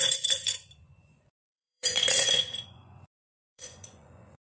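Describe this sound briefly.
Pencils, paintbrushes and pens dropped into glass jars: four separate clinks against the glass, each ringing briefly and rattling as the items settle.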